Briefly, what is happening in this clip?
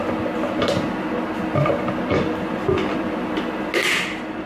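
Snap-lock plastic lid being pressed and clipped onto a glass food container: about five separate clicks and knocks.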